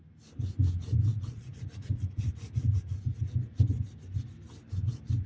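Sandpaper rubbed by hand in quick back-and-forth strokes, several a second, around the dipstick hole of a Ford 7.3 diesel oil pan: cleaning the sealing surface so the dipstick adapter will seal.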